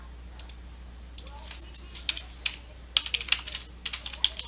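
Typing on a computer keyboard: a few scattered key clicks, then a quick run of keystrokes over the last couple of seconds.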